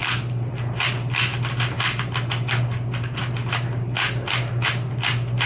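Plastic speed cube being turned by hand: a run of sharp clicks as its layers snap round, irregular, about three a second.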